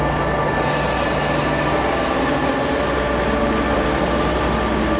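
Traffic on a busy city avenue: a heavy vehicle goes by with a steady low hum, and a hiss of noise comes in about half a second in.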